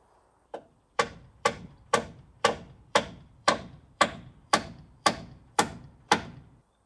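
Hand hammer driving a nail through a timber beam into a post: one light starting tap, then eleven steady blows about two a second, each ringing briefly.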